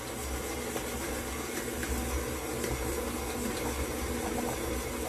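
Tilt-head stand mixer running steadily at low speed, its paddle beater creaming margarine and sugar in a metal bowl, with an even motor hum.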